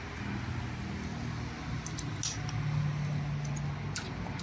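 Wooden chopsticks clicking a few times against a stainless steel bowl, over a low steady hiss.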